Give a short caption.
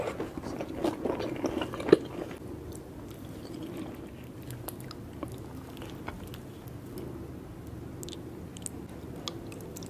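Close-miked eating of crispy fried chicken and chicken nuggets dipped in cheese sauce: crunchy bites and chewing, full of sharp crackles.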